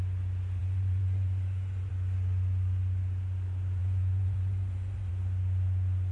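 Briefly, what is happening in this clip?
Fishing boat's engine running steadily underway.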